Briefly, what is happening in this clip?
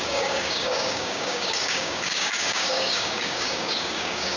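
Steady outdoor background hiss with scattered faint bird chirps.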